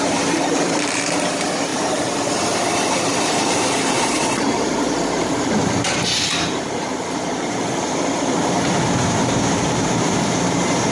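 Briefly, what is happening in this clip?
Automated vinyl record press running.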